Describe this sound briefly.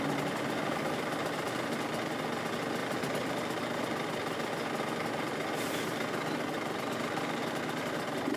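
Yamaha DT200 single-cylinder two-stroke engine.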